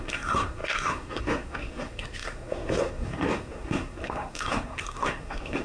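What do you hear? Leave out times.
Chewing and crunching of Oreo O's chocolate cereal rings in milk, eaten by the spoonful.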